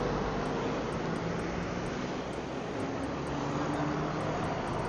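Heavy road traffic passing close by: a large cargo truck and motorbikes, a steady rush of engine and tyre noise with engine hums that shift in pitch.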